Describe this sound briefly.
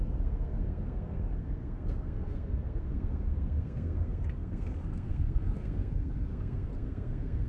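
A car engine running close by.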